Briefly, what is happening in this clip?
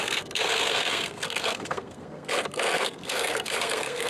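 The plastic tracks of a Bruder toy excavator rolling and clattering over a concrete sidewalk, moving in spurts with many short stops.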